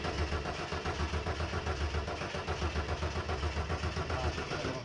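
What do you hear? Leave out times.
Starter cranking the fuel-injected 4.1-litre crossflow inline-six of a 1983 Ford XE Falcon, throttle held open and starting fluid sprayed into the intake.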